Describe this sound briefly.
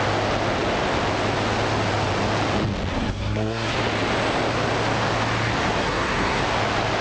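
TBS Discovery Pro quadcopter's brushless motors and propellers humming in flight under heavy wind rush on the onboard microphone, the motor tone stepping up and down in pitch several times as the throttle changes.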